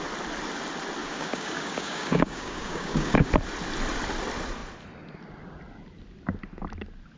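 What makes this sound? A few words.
river water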